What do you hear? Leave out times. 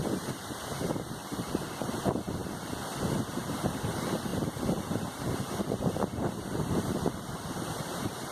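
Waterfall pouring and splashing down a rock face: a steady rushing of falling water.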